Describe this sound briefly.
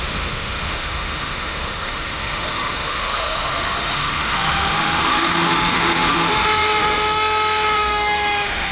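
Blade 130X micro RC helicopter flying on an AEO Hummingbird 8000 kV brushless main motor.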